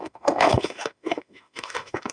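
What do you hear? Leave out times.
Trading card boxes and plastic-wrapped card packs being handled on a tabletop.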